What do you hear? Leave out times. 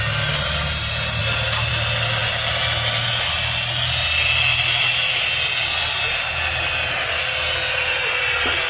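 Handheld electric power tool running steadily on lumber, a high wavering whine over a low hum.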